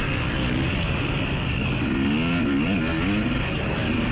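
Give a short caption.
Several motocross bikes running together, their engine notes repeatedly rising and falling as the riders rev through the gears. The overlapping engines make a continuous loud din.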